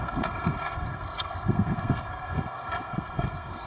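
A single sharp, ringing crack of a bat striking a baseball, about half a second in, far louder than anything else.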